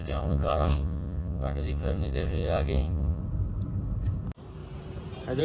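Steady low rumble of a Maruti Suzuki Swift on the move, heard from inside the cabin, under a man talking. About four and a half seconds in it cuts off abruptly to quieter outdoor street ambience with voices.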